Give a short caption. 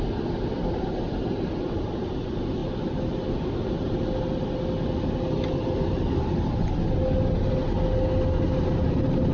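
Automatic drive-thru car wash machinery running, heard from inside the car.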